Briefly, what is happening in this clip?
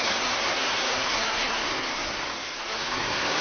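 Ocean waves washing onto rocks: a continuous hiss of surf that swells now and then as a bigger wave breaks.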